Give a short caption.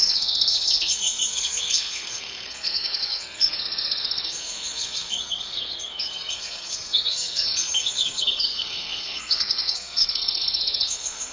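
Songbirds singing in woodland: high, rapid trilling phrases and chirps follow one another closely and overlap, over a faint steady background hiss.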